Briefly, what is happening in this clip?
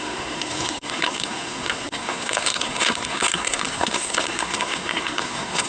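Hands handling the Hantek 2D72 handheld oscilloscope's circuit boards and plastic case during reassembly: irregular small clicks, taps and scrapes of plastic and board parts being fitted together.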